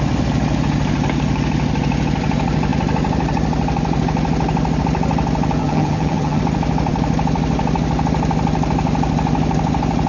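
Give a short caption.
Homemade bandsaw mill's engine running steadily under load as the band blade saws through a large acacia log.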